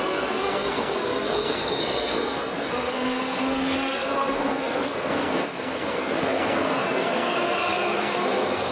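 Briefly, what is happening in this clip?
Class 334 Juniper electric multiple unit pulling away past the platform: wheels running on the rail, with its traction motors whining and climbing in pitch as it gathers speed.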